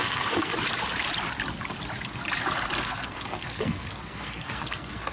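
Wooden paddle dipping and pulling through sea water beside a small outrigger canoe, with soft splashes every second or two and water swishing along the hull.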